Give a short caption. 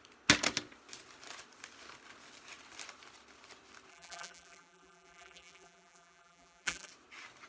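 Packaging crinkling and rustling as a mailed package is unwrapped by hand, with several sharp knocks.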